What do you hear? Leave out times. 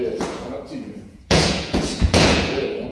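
Punches and kicks striking focus mitts: sharp smacks coming in quick bursts of several strikes at a time, with short pauses between combinations.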